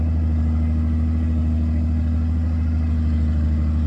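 Engine idling steadily with a deep, even drone that holds unchanged throughout.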